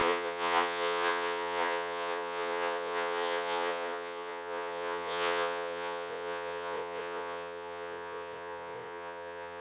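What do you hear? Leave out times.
Omega VRT352 vertical slow juicer's auger crushing carrots pushed down its feed chute: dense cracking crunches over a steady low motor hum.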